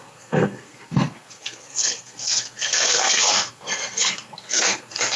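Trading cards being handled and flipped through: a run of faint, short rustles and slides, busiest around the middle.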